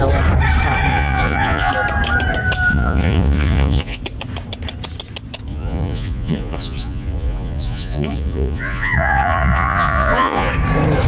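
A rooster crowing twice: one long crow starting about half a second in, and another near the end. A run of quick clicks comes between them.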